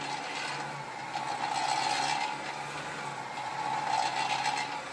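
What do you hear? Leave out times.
SDS hammer drill running under load as it turns the pinion and toothed ring gear of a homemade profile roller that is rolling a steel tube.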